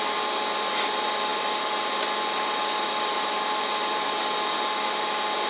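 Room tone: a steady hiss with a faint constant electrical hum and thin high whine, and one faint click about two seconds in.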